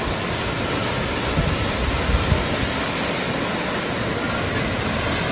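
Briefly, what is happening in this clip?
Waterfall rushing in a steady roar of falling water.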